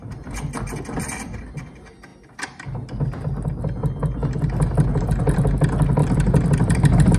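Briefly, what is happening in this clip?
GlaStar nose gear being shaken by hand, rattling and clunking rapidly in three spells, the last the longest and loudest. The knocking comes from play in the nose gear.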